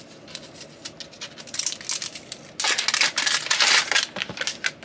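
Printed plastic wrapper on a Miniverse capsule ball crinkling and tearing as it is worked off by hand. The crackling is scattered at first, then gets loud and dense for about a second and a half past the middle.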